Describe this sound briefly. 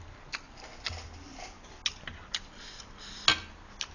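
Irregular small clicks and smacks of someone eating close to the microphone, about a dozen spread through.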